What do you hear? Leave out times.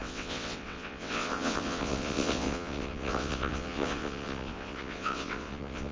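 Mountain bike riding down a narrow dirt-and-stone singletrack.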